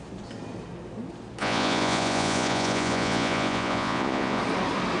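Countertop blender switched on about a second in and running steadily, puréeing cooked carrot, potato, onion and ginger into soup.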